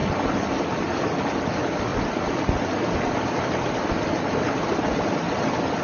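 Steady rushing of a mountain stream flowing over rocks and through a small cascade, with a single short knock near the middle.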